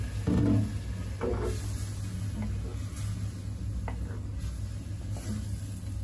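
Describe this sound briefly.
Methi paneer curry sizzling in a nonstick pan as water is poured in, over a steady low hum.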